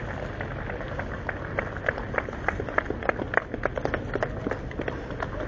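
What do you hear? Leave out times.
Ride noise from a moving bicycle: a steady rush of wind on the bike-mounted microphone.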